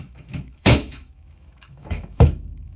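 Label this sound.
tape measure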